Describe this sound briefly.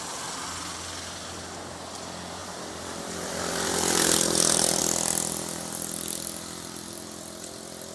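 A motor vehicle drives past.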